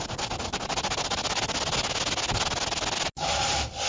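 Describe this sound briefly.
Engine cylinder head being lapped by hand on wet 220-grit wet/dry sandpaper laid over a marble slab, to flatten a warped head: quick back-and-forth rubbing strokes.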